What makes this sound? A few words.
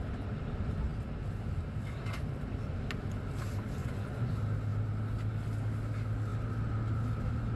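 bus engine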